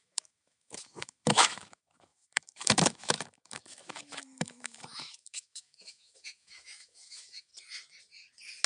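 Rustling, crunching and knocking handling noise as a phone is moved about and rubbed against clothing and bedding, loudest in two bursts early on, with a brief low tone about halfway and a sharp click near the end.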